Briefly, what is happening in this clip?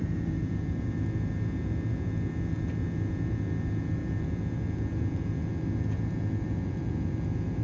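Cabin noise of an Airbus A330-300 climbing after takeoff, heard from a window seat by the engine: the jet engines give a loud, steady drone with humming tones.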